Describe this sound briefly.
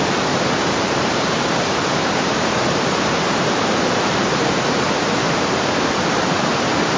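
Loud, steady rushing of the Breitach river's white water tumbling over boulders in a narrow rock gorge.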